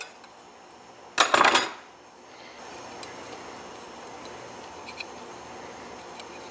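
A metal spatula prying a freshly printed plastic part off a 3D printer's print bed: a faint scrape and click, then a sharp clatter of several quick clicks about one and a half seconds in as the part breaks loose.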